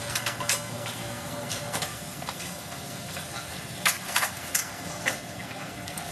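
Ceramic restaurant plates clinking and clattering as they are handled and stacked, with a cluster of sharp clatters about halfway through, over a steady background hum.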